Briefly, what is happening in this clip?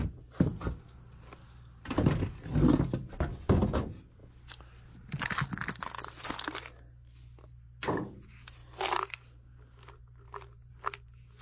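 Irregular knocks, thunks and scraping rustles as tools are rummaged in a tool bag and a plastic bottle is picked up and handled. Under them runs a steady low hum from the furnace's blower running.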